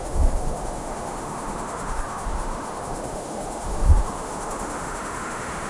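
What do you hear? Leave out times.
Outdoor ambience: a wind-like rushing that swells and fades, with low rumbles, under a faint, fast, high chirring of insects.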